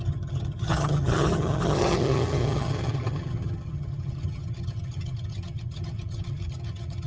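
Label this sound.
truck engine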